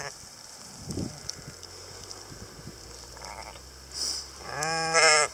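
Sheep bleating: a short bleat right at the start and a louder, longer, wavering bleat near the end, with a faint shorter call in between. The hungry flock is calling for feed.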